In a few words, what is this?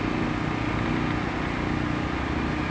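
wind noise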